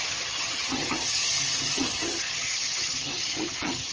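Curry sizzling in a nonstick kadai while a spatula stirs it, with a few knocks of the spatula against the pan, the sharpest one just before the end.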